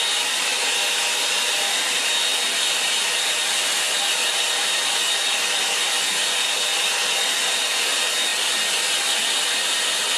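Handheld hair dryer blowing steadily over wet watercolour paper to dry it: an even rush of air with a thin, steady high whine on top.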